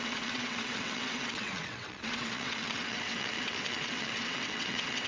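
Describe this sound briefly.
Electric mixer whining steadily as its wire beaters whip eggs and sugar in a stainless-steel bowl.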